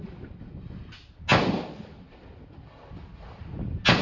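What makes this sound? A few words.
rifle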